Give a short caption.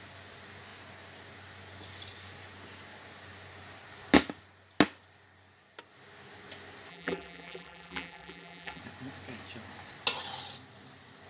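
Rice vermicelli being stir-fried in a wok: a low steady sizzle, with a metal spatula scraping and knocking against the wok in several sharp clanks.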